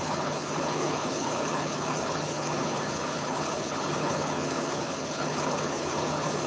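Metal lathe running steadily with its chuck spinning, giving a constant mechanical hum with an even whirr over it.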